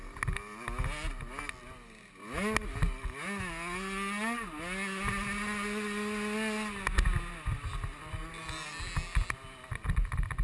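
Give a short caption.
KTM 65 two-stroke single-cylinder dirt bike engine revving hard and easing off again and again as it is ridden through the turns and straights of a motocross track. Its pitch climbs and drops with throttle and gear changes, with short low thumps throughout.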